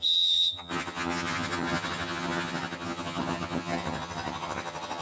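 A short, high-pitched start signal sounds for about half a second. About a second in, paintball markers begin firing in rapid streams of pops from several players at once as the point opens, and the firing keeps going.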